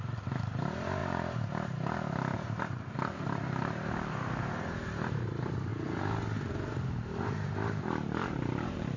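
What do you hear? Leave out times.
Dirt bike engines running unevenly on a steep off-road climb, with scraping and clattering of the bikes throughout.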